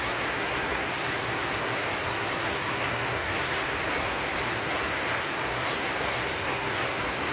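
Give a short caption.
A steady, even rushing hiss with no breaks, strokes or changes in level.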